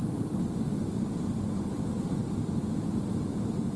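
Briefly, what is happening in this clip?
Steady cabin noise inside a Boeing 757-200 on approach with flaps extended: a loud, even low rumble of engines and airflow.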